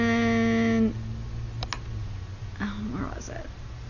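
A woman's drawn-out, level-pitched "nah" for about the first second, then a single sharp click just before the two-second mark and some faint muttering.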